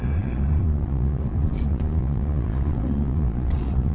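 Inside a Range Rover cruising on an open road: a steady low rumble of engine and tyre noise.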